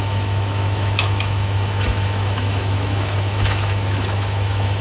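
Steady low electrical hum with a faint higher steady tone above it, broken by a few light clicks and taps.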